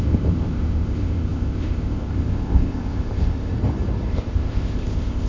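Pesa EN97 electric multiple unit under way, heard from inside the passenger compartment: a steady low rumble of running gear on the track.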